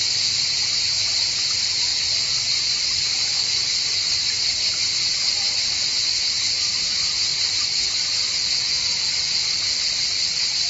Villa and Botanic Garden, Karasan (by Alushta Uteos), Crimea, Ukraine - botanic garden, above the sea, cicades & waves
Sitting above the beach, listening to the cicades, a rinse and seawaves with the zoom recorder. svetlana introduces the villa / castle, afar kids play in the water.
karasan, once a village, got sourrounded by a sanatorium complex built in the 60ies. the about 80 former citizens at the time were resettled to other towns when the whole area was sold to an infamous gas-company. only two residents remained protesting. they are still there. we live here, inmidst a forest from pine, bamboo, cypresses, olives and peaches with that 86-year-old woman in a pretty hut.
don't mind the broken windows of the sanatorium, it is still intact, old lung-patients dry their self-caught fish. the soviet sport-site falling apart in the sun it looks like greek ruins from centuries ago - the tourists are dying out.
Республика Крым, КФО, Україна